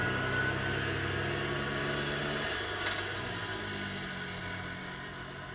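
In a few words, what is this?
vehicle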